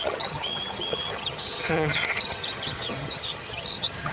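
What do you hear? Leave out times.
Sheep from a grazing flock bleating a few times.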